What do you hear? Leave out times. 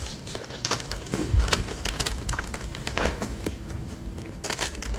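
Paper rustling and crinkling, with scattered light clicks and taps, as of a textbook's pages being handled.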